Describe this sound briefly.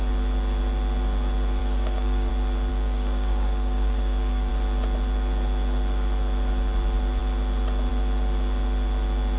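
Steady electrical mains hum picked up by the recording, with a faint higher steady whine over it, and a scattering of faint clicks.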